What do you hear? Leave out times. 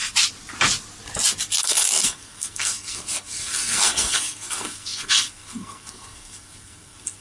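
Irregular rustling and scraping handling noises with scattered clicks.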